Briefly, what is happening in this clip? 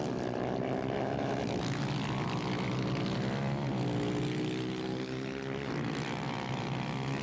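Engines of several 250 cc racing karts at full race pace, their pitch climbing and falling over and over as they rev up and back off around the dirt track.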